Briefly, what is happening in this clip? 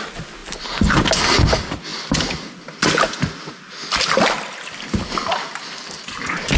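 Boots clambering over wet, muddy cave rock: irregular scuffs, scrapes and knocks with some splashing in shallow water, a few of the knocks sharp and loud.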